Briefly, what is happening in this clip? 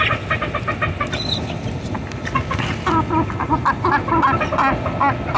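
Chickens clucking.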